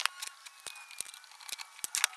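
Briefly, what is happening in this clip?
Irregular small clicks, taps and light metallic knocks from handling a mantel clock's hands, steel case and movement with tools on a workbench.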